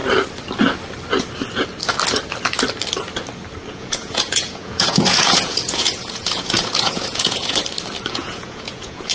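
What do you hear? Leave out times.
A person chewing a small iced biscuit: faint, irregular short clicks of chewing.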